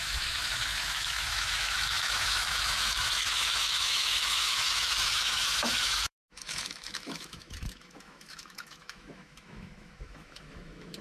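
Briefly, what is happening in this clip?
Floured pieces of sea bass sizzling in hot oil in a frying pan, the sizzle growing louder.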